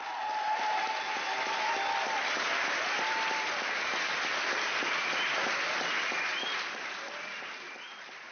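Audience applauding, with a few voices calling out over the clapping. The applause fades away over the last few seconds and stops just before the end.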